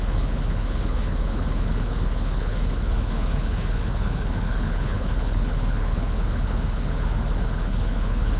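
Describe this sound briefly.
Helicopter in flight: a steady, loud low rumble of rotor and engine.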